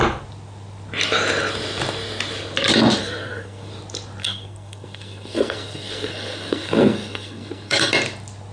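A stemmed glass set down on the table with a single knock, then a metal fork clinking and scraping in a ceramic bowl of food, with chewing and breathing between the strokes.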